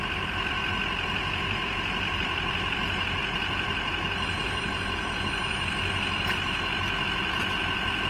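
Hydraulic motorcycle lift on a pickup bed running steadily with a whine as its loaded deck tilts down toward level.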